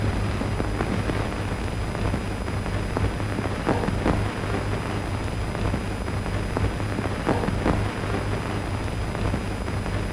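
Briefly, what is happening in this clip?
Surface noise of a worn 1930s film soundtrack between lines of dialogue: a steady low hum and hiss with scattered crackles and pops.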